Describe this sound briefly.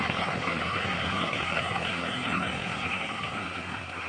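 Diesel engine of an Iseki 6500 farm tractor running steadily under load while pulling a disc plough through orchard soil.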